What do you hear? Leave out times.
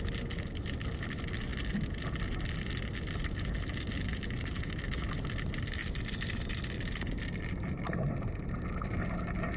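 Underwater noise picked up by a camera in its housing while freediving: a steady low rumble and hiss.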